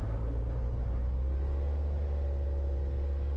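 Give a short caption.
Vehicle engine running under way, its pitch wavering up and down, over a heavy, steady low rumble.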